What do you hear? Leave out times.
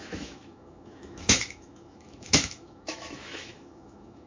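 Plastic zip ties being tightened and cut with a zip tie gun.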